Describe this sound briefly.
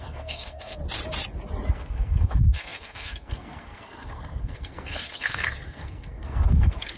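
Aerosol spray paint can spraying in several short hissing bursts, with a couple of dull low thumps in between.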